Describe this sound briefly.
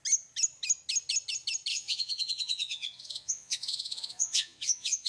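Long-tailed shrike singing.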